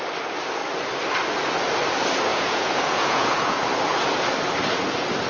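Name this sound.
wind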